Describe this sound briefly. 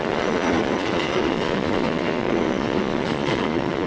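R160 New York City subway train pulling out of the station.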